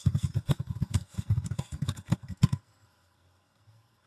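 A quick run of keystrokes on a computer keyboard, typing a short phrase, that stops a little under three seconds in.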